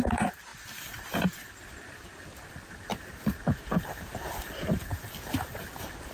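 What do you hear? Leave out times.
Footsteps and rustling through tall grass, with scattered short knocks as a downed bull elk's antlered head is handled.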